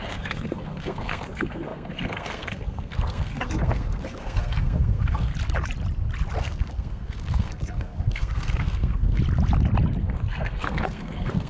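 Wind rumbling on the microphone of a camera on a kayak's deck, gusting louder twice, with splashes and drips from paddle strokes in the water.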